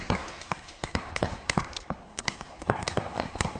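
Paintball markers firing in a speedball game: rapid, irregular sharp pops, several shots a second, some in quick runs.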